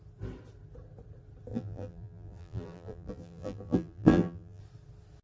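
Irregular knocks and clicks of a stainless steel food container and its plastic lid being handled, loudest at the very start and about four seconds in.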